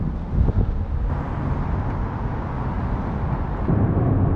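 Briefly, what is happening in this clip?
City street ambience with road traffic going by, a steady noisy hiss and rumble.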